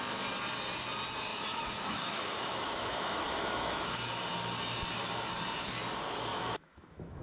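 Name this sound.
power saw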